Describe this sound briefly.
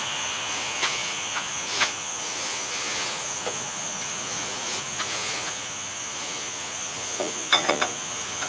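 Steady high chirring of insects, likely crickets, with a few faint clicks and knocks.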